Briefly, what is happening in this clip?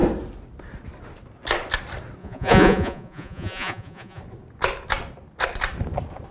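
Hammer tacker driving staples through house wrap into the wood framing of a window rough opening. A quick run of about a dozen light, sharp clicks comes first.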